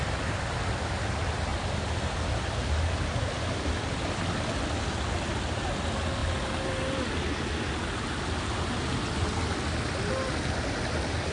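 Shallow stream running over granite rocks and spilling down a small drop: a steady rush of water.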